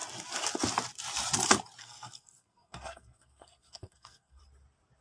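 Cardboard box and plastic packaging rustling and crinkling for about two seconds as the contents are pulled out of the box, then a few light knocks as the pieces are handled and set down.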